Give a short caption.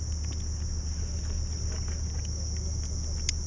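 Steady high-pitched drone of insects, with a low steady hum underneath and a few faint scattered clicks.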